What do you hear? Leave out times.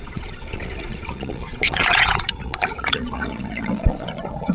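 Underwater bubbling and rushing water noise.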